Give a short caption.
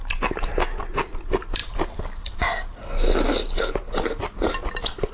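Close-miked eating of noodles from a bowl of broth: wet chewing and mouth clicks.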